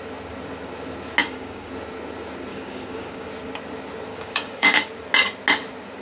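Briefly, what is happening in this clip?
Metal spoon clinking against a metal pizza pan and a plastic plate while spreading tomato sauce over pizza dough: about a dozen short, irregular clinks, some in quick pairs.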